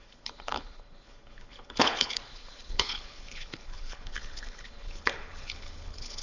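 A few scattered sharp clicks and knocks of hand work at a workbench, as engine parts and tools are handled, with a short hiss near the end.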